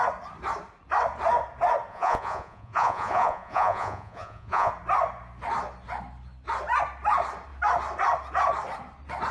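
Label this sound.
dog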